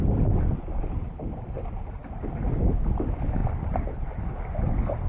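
Wind buffeting the microphone in uneven gusts, with small waves lapping at the water's edge on a choppy lake.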